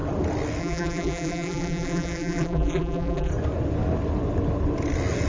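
Wind rushing over an action camera's microphone on a moving bicycle, a dense, steady low rumble, mixed with road noise. A brighter hiss comes in about half a second in, drops away near the middle and returns near the end.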